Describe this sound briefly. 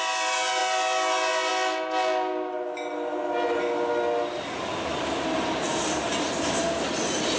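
Diesel freight locomotive's multi-chime air horn sounding two long blasts, a short one and a long one, the standard signal for a grade crossing, as the train approaches.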